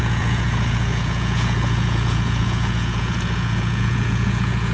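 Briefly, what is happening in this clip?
Diesel engine of a small crawler bulldozer running steadily under load as it pushes through brush, with faint crackling over the engine hum.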